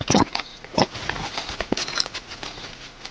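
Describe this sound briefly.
Handling of a MacBook Pro laptop: a series of sharp clicks and knocks as its lid is opened and hands press on the case.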